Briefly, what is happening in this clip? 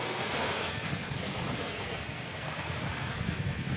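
Small sea waves washing over a pebble shore, mixed with wind rumbling on the microphone, in a steady wash of noise.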